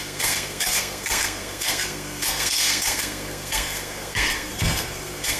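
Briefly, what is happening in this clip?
Granite pestle pounding fried red chilli and coconut sambol in a granite mortar: a quick, steady run of dull stone thuds with a crunch of the coarse mixture being crushed.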